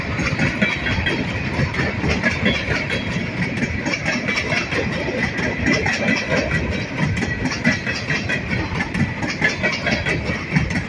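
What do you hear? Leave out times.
A diesel freight locomotive passes close by.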